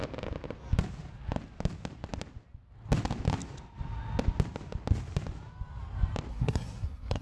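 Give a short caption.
Aerial firework shells bursting in rapid succession: a dense run of booms and crackling.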